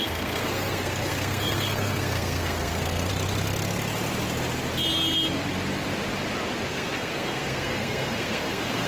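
Road traffic: a car engine running close by, its low hum louder for a few seconds about one and a half seconds in, over a steady rushing noise. A few short high-pitched tones cut through, the clearest about four and a half seconds in.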